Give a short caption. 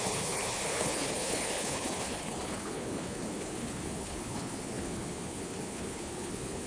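Fast stream water rushing and splashing down a rocky, stone-lined channel: a steady, fearsome rush.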